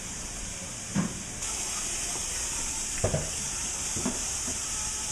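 Kitchen tap running into a sink full of dishwater, a steady hiss that grows louder under one and a half seconds in, with a few dull knocks of dishes being handled in the sink.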